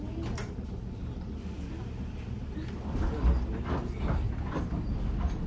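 Ueda Kotsu's Moha 5253 'Marumado' electric railcar getting under way from a station, heard from aboard: a steady low rumble that grows stronger about two and a half seconds in, with a few faint clicks.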